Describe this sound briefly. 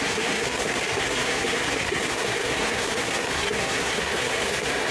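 A steady mechanical hum with a constant tone and hiss, like a motor running evenly, unchanged throughout.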